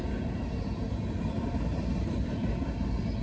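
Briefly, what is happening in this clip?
Freight cars of a mixed freight train rolling past close by at speed: a steady rumble and clatter of steel wheels on the rails.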